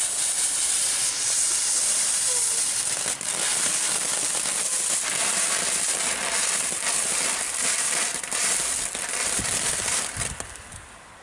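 Small firework fountain burning: a loud steady hiss of spraying sparks, with dense crackling, that dies away about ten seconds in.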